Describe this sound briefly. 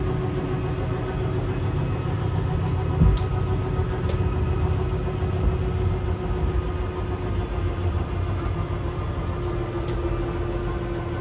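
Travel trailer's electric slide-out motors running steadily as the slide room extends: a low mechanical hum.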